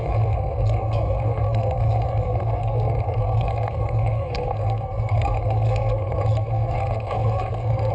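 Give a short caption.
Steady rumbling noise of a bicycle ride on a rough mountain road, as picked up by a camera on the bike: wind and road vibration on the microphone.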